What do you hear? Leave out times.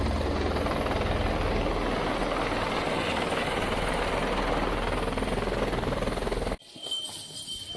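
Helicopter rotor and engine noise, loud and steady with a fast beat from the rotor blades.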